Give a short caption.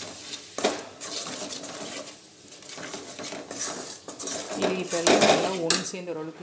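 A spoon stirring and scraping grated coconut through thick bubbling jaggery syrup in an aluminium kadai.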